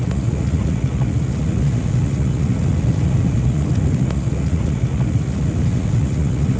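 Gas blow torch flame burning steadily: a loud, even rushing noise, heaviest in the low end.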